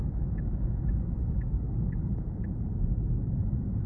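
Steady low road and tyre rumble heard inside the cabin of a Tesla electric car driving at city speed, with faint regular ticks about twice a second.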